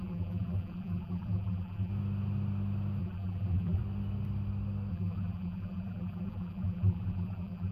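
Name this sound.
mains hum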